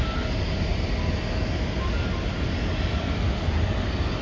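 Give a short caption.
Steady drone of jet aircraft on an airport apron, with one steady whine held over a low rumble.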